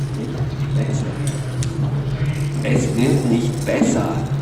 Altstadt-Nord, Köln, Deutschland - Cologne, Museum Ludwig, machines by Andreas Fischer
Inside the museum in the basement area - during an exhibition of sound machines by artist Andreas Fischer. Here a machine on a long pole, with a rifle, a speaker horn, and a mechanism that moves the bowls of a mala. In the backgound the sound of other machines and visitors.
soundmap nrw - social ambiences, topographic field recordings and art places
Cologne, Germany, 26 December 2012, ~14:00